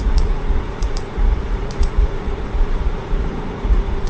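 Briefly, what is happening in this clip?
Sharp clicks in quick pairs, four pairs in all, from someone clicking at a computer, over a steady low hum.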